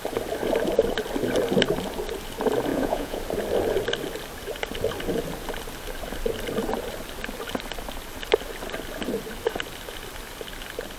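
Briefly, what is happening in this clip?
Underwater sound through a submerged camera over a coral reef.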